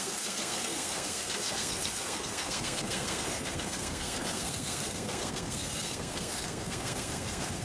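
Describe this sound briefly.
Steam-hauled train of locomotive 621 running on the climb, with steady loud rumble and wheels clattering over the rail joints, and a hiss of steam.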